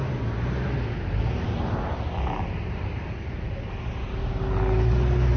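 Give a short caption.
Heavy diesel engine of a dump truck or bulldozer at work, revving up and dropping back over and over.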